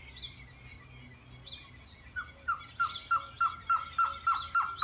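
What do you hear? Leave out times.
Surucua trogon singing.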